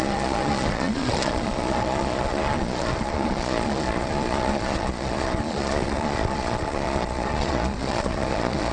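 Jet ski engine running at speed, its pitch rising about half a second in and then holding steady, with wind buffeting the microphone and water rushing past the hull.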